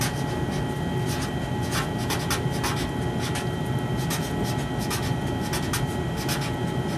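Felt-tip marker writing on paper, a quick irregular run of short scratchy strokes as letters are drawn.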